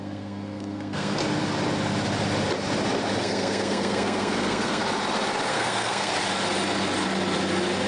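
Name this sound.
diesel train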